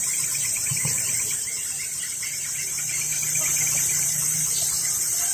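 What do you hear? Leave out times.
Steady, high-pitched chorus of forest insects, with faint bird calls now and then.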